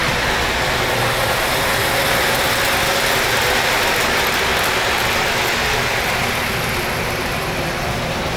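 O-scale model train running on three-rail track: a steady whirr of wheels and motor that slowly fades.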